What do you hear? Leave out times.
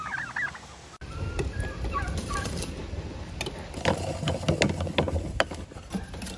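Turkeys gobbling in the background.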